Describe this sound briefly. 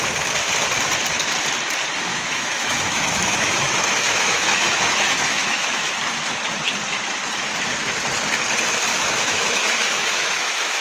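Lego trains running on plastic track.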